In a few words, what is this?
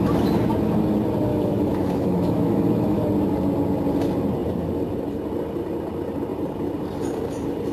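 bus engine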